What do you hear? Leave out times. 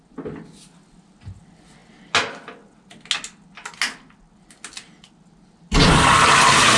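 Amana NTW4516FW top-load washing machine in its spin cycle.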